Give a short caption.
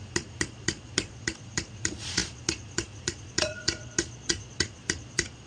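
Two eggs being beaten by hand in a bowl.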